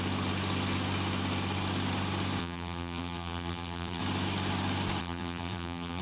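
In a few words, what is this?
engine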